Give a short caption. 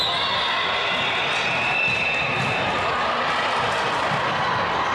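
Steady din of a busy volleyball gym, echoing in the large hall: volleyballs struck and bouncing on the hardwood floor, with scattered sharp hits, short high squeaks and a background of voices.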